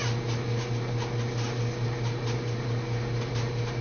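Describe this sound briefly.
Steady low machine hum, like a fan or motor, with faint scattered ticks over it.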